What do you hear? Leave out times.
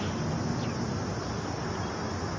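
Outdoor ambience: a steady high insect drone with a few short high chirps over a low background rumble.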